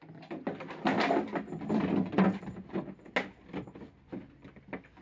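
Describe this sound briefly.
Thin plastic bucket being chewed, crunched and knocked against wooden deck boards by a large dog: an irregular run of sharp clacks and knocks.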